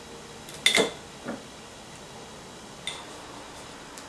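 A few light knocks and clinks of a glass jar being handled, the loudest with a brief glassy ring a little after half a second in.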